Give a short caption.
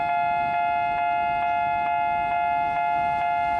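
Platform departure bell at a Japanese railway station ringing steadily and loudly, with a metallic, slightly pulsing tone. It signals that the waiting train is about to leave.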